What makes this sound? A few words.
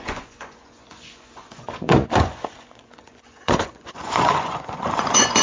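cereal pouring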